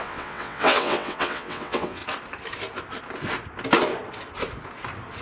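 Metal snow shovel scraping and pushing snow along a concrete sidewalk in short, sudden strokes. The two loudest scrapes come about half a second in and about three and a half seconds in, with lighter scrapes between.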